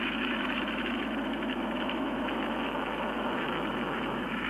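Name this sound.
jet engine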